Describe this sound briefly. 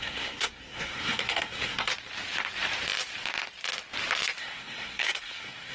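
Bubble wrap being squeezed and crumpled by hand, crinkling with irregular sharp pops and crackles.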